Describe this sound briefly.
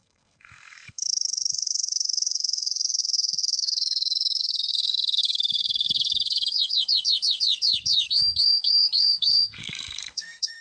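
Birdsong: long whistled notes sliding slowly downward, alternating with fast trills of repeated chirps, in several phrases broken by short pauses.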